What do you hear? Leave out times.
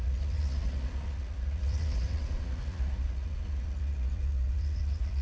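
International Scout engine idling at full operating temperature, a steady low rumble heard inside the cab.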